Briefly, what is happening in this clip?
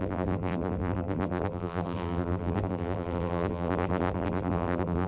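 Wind buffeting the microphone on a moving motor scooter, mixed with the scooter's running and road noise; a steady, loud rush.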